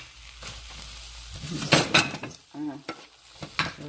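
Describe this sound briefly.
Scrambled eggs sizzling in a frying pan while a utensil stirs them, scraping and knocking against the pan again and again.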